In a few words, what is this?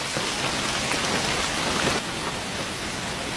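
noise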